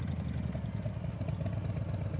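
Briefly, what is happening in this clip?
Harley-Davidson Softail Standard's Milwaukee-Eight 107 V-twin, breathing through a Jekill & Hyde exhaust with short headers and short end mufflers, being ridden along a street.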